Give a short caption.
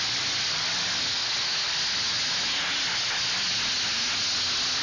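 Several demolition derby cars' engines running and revving hard, loud and steady.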